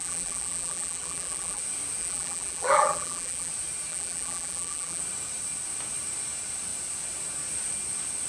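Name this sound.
dog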